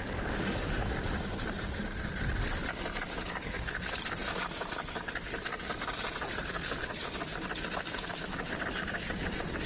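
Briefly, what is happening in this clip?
Mountain bike being ridden downhill on a wet dirt trail: a continuous rush of tyre and riding noise with constant rattling and knocking from the bike over the rough ground.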